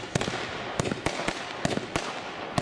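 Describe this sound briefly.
"Dragon Thunder" consumer fireworks battery firing.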